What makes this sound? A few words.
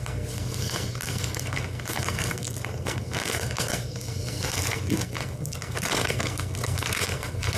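chip bag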